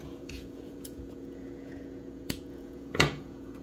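A few short, sharp clicks and taps from hands handling the crochet work and tools on a table, the loudest about three seconds in, over a steady low hum.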